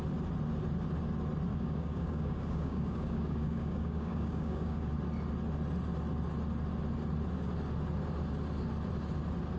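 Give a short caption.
Cabin noise of a Taiwan Railways EMU700 electric multiple unit running at speed: a steady rumble of wheels on rail with a low hum.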